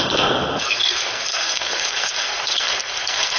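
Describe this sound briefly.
Blue painter's tape being peeled off a mirror and glazed tiles, strip after strip: faint crackling tears and small ticks.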